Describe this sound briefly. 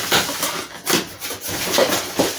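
Cardboard shipping box being opened by hand: packing tape cut and pulled, cardboard flaps scraping and folding back.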